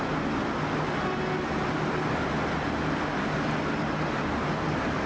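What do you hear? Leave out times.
V/Line N Class diesel-electric locomotive idling, a steady low engine drone with a held hum.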